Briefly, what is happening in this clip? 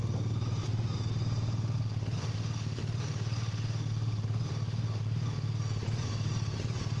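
Engine of a homemade rat rod go-kart running steadily as it drives slowly, at about 10 mph or less.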